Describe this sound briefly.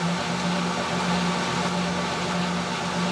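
Old Colchester screw-cutting lathe running under power while cutting a metric thread, with a few sharp clicks from its controls.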